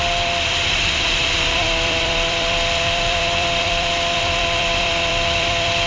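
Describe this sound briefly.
Sportbike's inline-four engine running at road speed, with heavy wind rush over the microphone.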